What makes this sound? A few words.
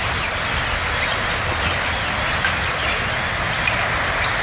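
bird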